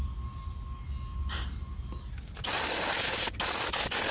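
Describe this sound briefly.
Airbrush spraying opaque white acrylic base coat onto wooden crankbaits.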